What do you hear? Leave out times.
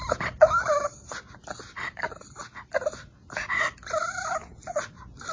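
Shih Tzu "talking": a string of short vocalizations that bend up and down in pitch, on and off.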